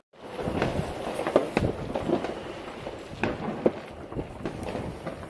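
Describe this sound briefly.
Fireworks and firecrackers going off all over a town: a continuous rumble of many distant bangs and crackling.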